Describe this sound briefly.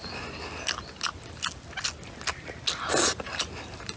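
A person chewing and smacking their lips close to the microphone while eating grilled fish: a quick run of small mouth clicks with a few longer, louder chewing sounds.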